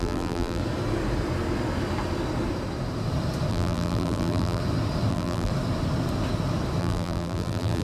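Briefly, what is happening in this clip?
Steady cabin noise of an Airbus A380 in flight: a low rumble of airflow and engines.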